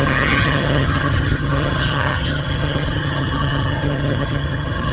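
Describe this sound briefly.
Dirt bike engine running steadily under the rider's throttle, its pitch rising and falling briefly a few times.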